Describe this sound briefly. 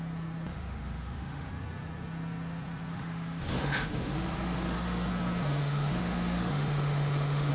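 Wood-Mizer LX150 band sawmill's engine running steadily.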